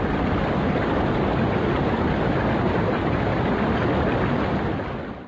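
Running water of a stream, a steady rushing that fades out near the end.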